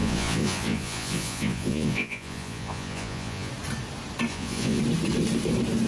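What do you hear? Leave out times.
Noodles and vegetables being stir-fried in a large iron wok over a gas wok burner: steady sizzling and burner noise with irregular clacks and scrapes of chopsticks and a metal ladle against the wok.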